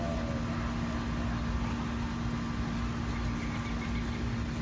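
Steady low background hum with a constant tone, like machinery running. A brief pitched sound comes right at the start, and a few faint high chirps come later.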